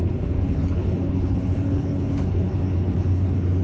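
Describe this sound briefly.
Caterpillar 320C excavator's diesel engine running steadily under working load, with a pitched hum that drops out and comes back several times as the machine digs, swings and dumps.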